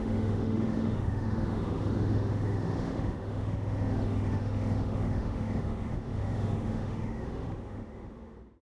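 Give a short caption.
Honda Africa Twin motorcycle engine running steadily at cruising speed, with wind rushing past.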